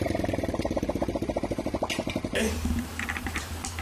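Honda Monkey's 50cc single-cylinder four-stroke engine running in a quick, even beat, falling slightly in pitch and growing quieter. About two and a half seconds in it cuts off abruptly to a quieter room with a steady low hum and a few sharp clicks.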